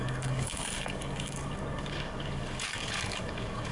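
Biting into and chewing a chalupa with a crisp fried shell, with soft crunches and one louder crunch near the three-second mark, over a low steady hum.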